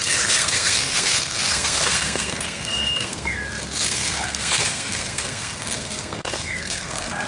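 A rooster crowing and chickens clucking, with thin whistled bird calls and a few light clicks of a spoon on the fish and bowl.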